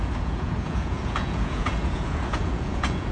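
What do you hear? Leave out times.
Freight train's covered hopper cars rolling past with a steady low rumble, and the wheels clacking over the track joints in groups of a few clacks.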